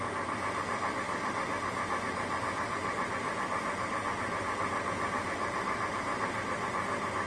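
A steady, even machine-like hum with no distinct splashes or knocks.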